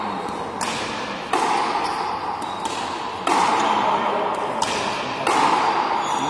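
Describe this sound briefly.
Frontenis rally.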